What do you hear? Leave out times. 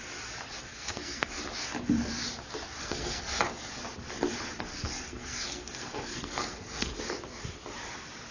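Handheld eraser rubbed across a whiteboard in repeated faint wiping strokes.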